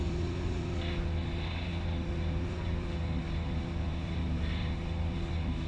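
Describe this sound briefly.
Personal watercraft (wave runner) engine running steadily at cruising speed.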